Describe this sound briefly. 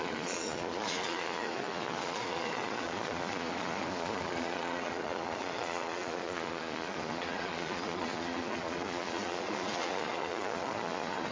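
Freight train cars rolling past close by, with a steady loud rumble and wheels clattering over rail joints. Brief sharp metallic squeals or clanks cut through now and then.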